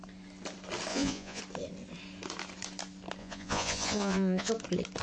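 Plastic food packaging crinkling and crackling as it is handled, in short irregular rustles that grow busier and louder about four seconds in.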